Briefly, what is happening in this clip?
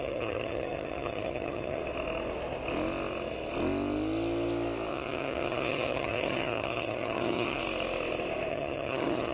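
1977 Puch Pinto moped's 49cc two-stroke engine running under way, rising and falling in pitch a few times as the throttle changes.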